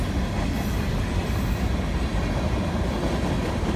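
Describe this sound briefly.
Freight cars of a manifest train rolling past close by: a loud, steady rumble of steel wheels on rail.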